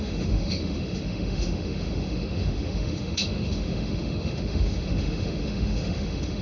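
Airliner cabin noise while the plane rolls along the ground: a steady low rumble with light rattles, and one sharp click about three seconds in.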